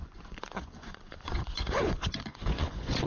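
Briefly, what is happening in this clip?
Close-up rustling, crinkling and knocking of a tackle bag and the plastic lure packages it holds, jostled right against the camera.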